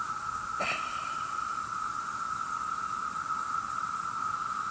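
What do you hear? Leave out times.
Steady chorus of Brood II periodical cicadas (Magicicada): one even, unbroken hum at a single pitch.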